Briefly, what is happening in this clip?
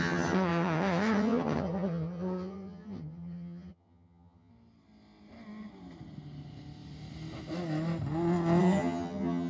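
Rally car engines at full stage pace.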